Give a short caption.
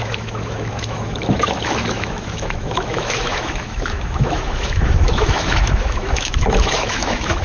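Kayak paddle strokes dipping and splashing in river water, with wind rumbling on the microphone.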